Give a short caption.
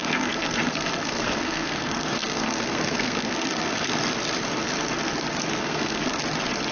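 A thin stream of hot water poured steadily from a drip kettle onto coffee grounds in a paper filter cone, making an even, unbroken splashing: the extraction pour of a hand drip.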